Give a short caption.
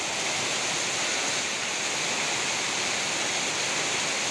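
Heavy tropical rain pouring down on a street, a dense, even hiss that holds steady throughout.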